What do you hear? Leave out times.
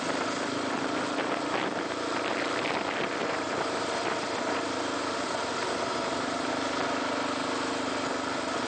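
Honda XR650R single-cylinder motorcycle engine running at town riding speed.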